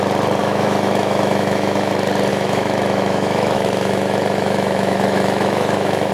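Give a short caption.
Petrol walk-behind lawn mower engine running at a steady pitch while cutting tall grass.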